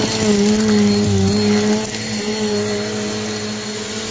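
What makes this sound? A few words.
vacuum cleaner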